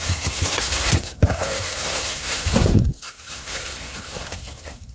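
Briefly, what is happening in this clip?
Thin tissue paper rustling and crinkling as it is folded over sneakers in a cardboard shoebox, with a few sharp knocks of the box being handled.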